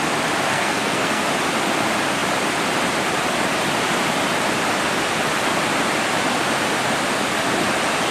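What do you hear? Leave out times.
Shallow rocky stream rushing over stones and small rapids, a steady, unbroken rush of water.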